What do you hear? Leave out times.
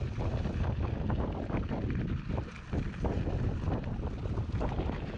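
Wind buffeting the microphone of a mountain biker's helmet camera while the bike rolls along a dirt singletrack. Many quick clicks and rattles from the bike running over the rough trail come through the rumble.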